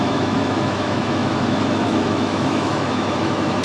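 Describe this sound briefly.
Metal lathe running under power, screw-cutting a 19 TPI thread with a carbide threading insert: a steady whine of several tones from the motor and gears.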